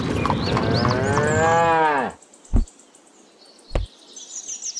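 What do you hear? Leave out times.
Cattle mooing in two long calls, with birds chirping high above them.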